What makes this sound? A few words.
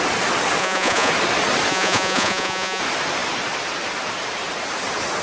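noise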